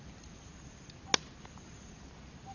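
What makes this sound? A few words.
ambience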